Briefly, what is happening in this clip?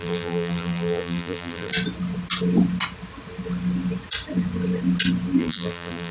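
Wet mouth clicks and lip smacks of someone chewing grilled fish and rice by hand: about a dozen sharp clicks at irregular intervals.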